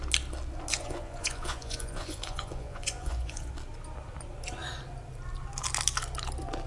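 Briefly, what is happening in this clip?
Chewing and crunching a dahi puri, a crisp fried puri shell filled with yogurt and chutney, with many small wet mouth clicks and a few louder crunches.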